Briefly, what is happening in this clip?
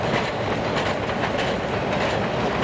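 Passenger coaches of a train rolling across a steel truss bridge: a steady rumble of wheels on rail, with a regular clickety-clack as the wheels pass over rail joints.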